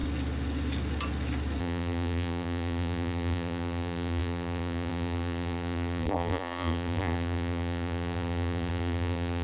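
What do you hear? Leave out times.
Kitchen utensils being handled over a steady low hum.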